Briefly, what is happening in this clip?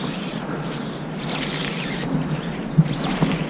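Outdoor riverside ambience.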